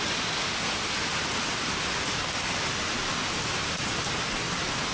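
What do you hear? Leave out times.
Steady rain falling on a street, a dense even hiss with scattered drop ticks.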